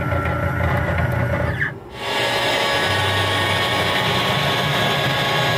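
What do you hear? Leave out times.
DeWalt router spindle on a small 3040 CNC machine running steadily as it cuts a thin strip of luan plywood.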